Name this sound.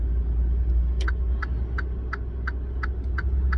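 truck cab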